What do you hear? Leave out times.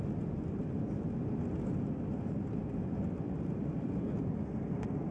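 Airbus A319 jet engines at takeoff thrust heard from inside the cabin: a loud, steady roar through the takeoff roll and climb-out.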